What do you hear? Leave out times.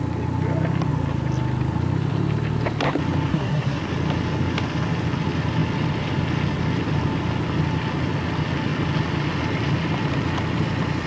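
Steady engine hum and road noise of a car, heard from inside the moving car.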